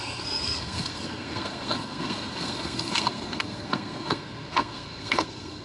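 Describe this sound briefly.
Non-woven garden fabric rustling as it is pushed down into a plastic laundry hamper.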